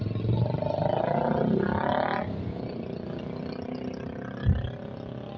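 Road traffic: a passing vehicle's engine, its pitch rising about one and a half seconds in, then fading to a steady traffic hum. A short low thump about four and a half seconds in.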